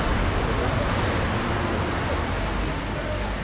Sound effects > Human sounds and actions
MALLORCA TOWN 06
Recorded around a mixed-use neighbourhood of Palma in the early evening. 4 lanes of traffic including busses driving by, the banging of flower market being dismantled can be heard sometimes. People talking etc. Recorded with a Zoom H6, compressed slightly
ambience, background, foley, mallorca, town